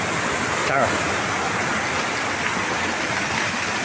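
Waterfall rushing steadily: the constant roar of water pouring over rock close by.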